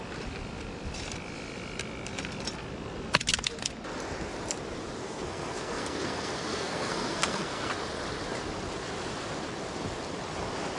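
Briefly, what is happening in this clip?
Ocean surf breaking and washing against jetty rocks, with wind on the microphone.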